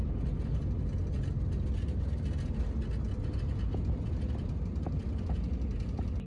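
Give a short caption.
Airbus A320neo landing, heard from inside the cabin.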